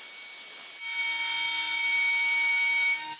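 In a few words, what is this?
CNC router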